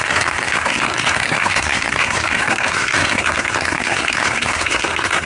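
Crowd applauding: many hands clapping at once, at an even level.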